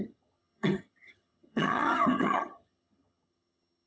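A man's voice: a short throat-clearing cough a little under a second in, then a brief hesitant vocal sound lasting about a second.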